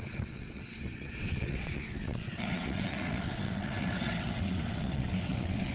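Helicopter running on the ground with its rotor turning, a steady engine rumble and hum that gets louder and brighter a little under halfway through.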